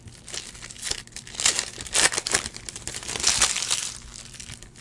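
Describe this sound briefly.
Foil wrappers of 2017-18 Optic basketball card packs being torn open and crinkled by hand, in many irregular bursts.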